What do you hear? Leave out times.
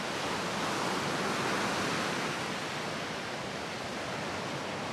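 Surf breaking on the shore.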